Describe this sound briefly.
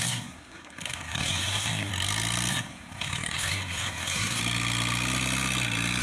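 Kubota combine harvester's diesel engine running hard as the machine drives along.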